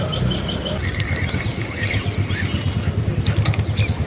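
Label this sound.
fishing reel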